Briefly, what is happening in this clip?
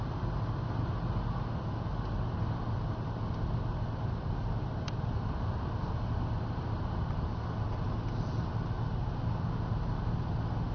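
Steady engine and road rumble heard from inside a car cruising at motorway speed, a low, even drone with a faint hum.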